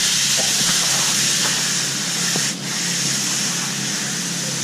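Steel finishing trowel sliding along the surface of a fresh concrete curb, a steady scraping hiss with a brief break about three seconds in.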